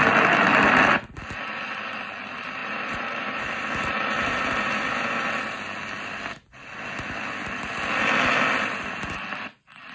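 Medium-wave AM reception from an Eton Field BT Grundig Edition portable radio's speaker as it is tuned up the band in steps. A strong station cuts off about a second in, followed by weaker, hissy signals with static. The audio briefly drops out twice more as the radio retunes to the next frequency.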